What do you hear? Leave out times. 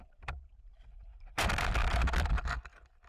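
Muffled underwater sound through a waterproof camera: a low steady rumble with a faint steady hum and a few sharp knocks.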